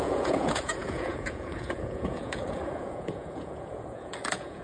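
Skateboard wheels rolling on smooth concrete, the rumble fading away over a few seconds, with a few sharp board clacks about half a second in and a single loud clack near the end.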